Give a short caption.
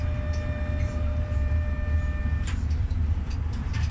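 GEC-Alsthom TFS tram running along the track, heard from the cab: a steady low rumble.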